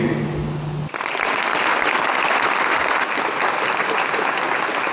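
Audience applauding, a dense patter of many hands clapping that starts abruptly about a second in after a short lull.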